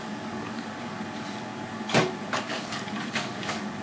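35mm slide projector changing slides: a loud clunk about two seconds in, then a quick run of lighter clicks as the slide mechanism cycles, over the projector's steady fan hum.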